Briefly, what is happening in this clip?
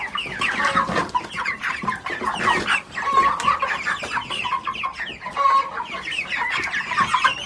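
A flock of white chickens clucking and calling continuously in short repeated notes.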